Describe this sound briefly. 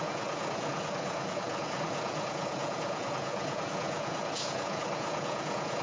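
Diesel engine of a small four-wheel diesel shunting locomotive running steadily.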